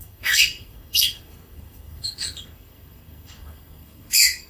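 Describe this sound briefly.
Pet lovebird chirping.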